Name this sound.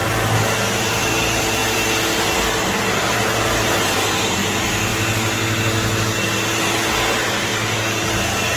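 vacuum cleaner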